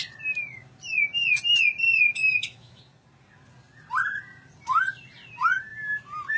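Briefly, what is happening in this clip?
White-rumped shama (murai batu) singing in its cage: a varied run of loud whistles, fast trills and chirps in separate phrases.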